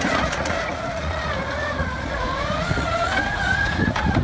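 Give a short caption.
Bobcat B300 backhoe loader driving.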